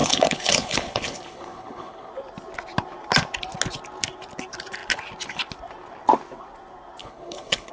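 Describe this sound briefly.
A trading-card pack's wrapper being torn open and crinkled.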